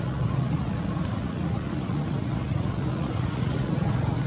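Steady low rumble of a running motor vehicle engine, with a hiss above it.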